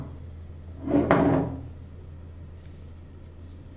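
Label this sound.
kitchen utensils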